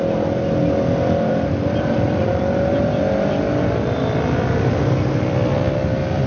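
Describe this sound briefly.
Motorbike engine running under way in dense road traffic.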